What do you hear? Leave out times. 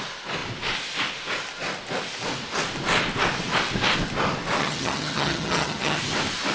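Ex-Deutsche Reichsbahn class 52 2-10-0 steam locomotive 56 548, built by Floridsdorf in 1943, working a train with a regular exhaust beat and hissing steam, growing louder as it draws near.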